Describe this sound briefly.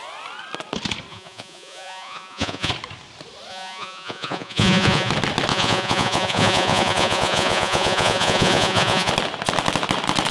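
Italian fireworks battery going off. First whistling, crackling effects with scattered pops.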